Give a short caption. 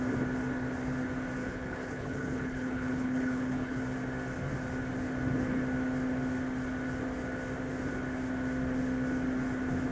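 Meitetsu 6800 series electric train running at a steady speed: an even hum from the motors and gears over wheel-on-rail rumble, holding one pitch throughout.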